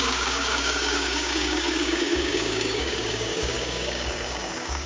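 Water from an outdoor garden tap running into a plastic watering can, a steady rush of water that cuts off near the end.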